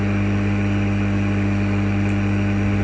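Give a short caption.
Hot air rework gun blowing steadily onto an ECM circuit board, its blower giving a constant hum with a hiss of air, while a replacement MOSFET is soldered into place.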